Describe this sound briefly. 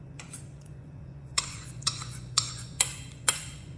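Wire whisk stirring milk in a metal saucepan, the wires scraping and clinking against the pot.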